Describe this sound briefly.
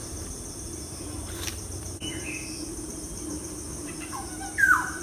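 Birds chirping in short downward-sweeping calls.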